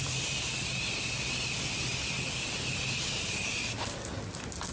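Continuous-mist setting spray can hissing steadily as it is sprayed over the face, for about four seconds, then stopping. A few faint clicks and rustles follow.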